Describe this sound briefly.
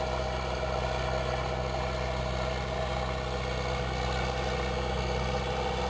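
Ursus 1014 tractor's diesel engine running steadily under ploughing load, pulling a four-furrow plough through the soil, growing slowly louder as it comes closer. The sound is heavily distorted by the camera's microphone.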